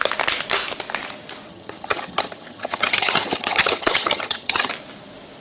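Plastic anti-static bag crinkling as it is handled and opened, in two spells with a short pause between them, and going quiet near the end.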